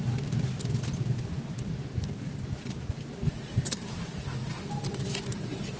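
Scattered light clicks and crackles as dry leaf sheath and husk fibre are pulled off the stem of a young coconut palm seedling, over a steady low background rumble.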